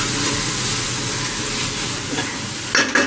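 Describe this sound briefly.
Onion, tomato and spice masala sizzling gently in a kadai on a low flame while it is stirred with a spatula.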